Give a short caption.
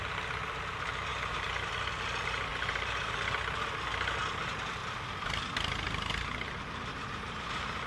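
Fiat 615DT tractor's diesel engine running steadily under load, working hard while it pulls a three-furrow plough.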